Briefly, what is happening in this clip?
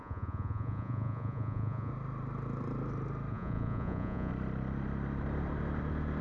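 Bajaj Pulsar N160's single-cylinder engine running while riding at road speed, with wind and road noise.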